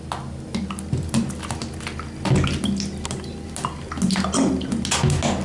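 Thick sauce squirted from a plastic squeeze bottle onto a tortilla: irregular wet splats and air sputters from the bottle, over a steady low hum.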